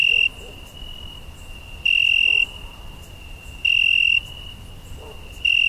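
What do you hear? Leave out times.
Crickets chirping: a steady high-pitched trill runs throughout.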